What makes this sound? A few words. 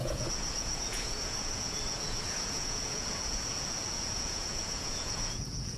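insects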